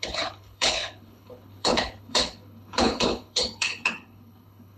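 A spatula knocking and scraping against a metal wok while pieces of mutton liver are stirred in oil. It makes about nine irregular clacks that stop around four seconds in.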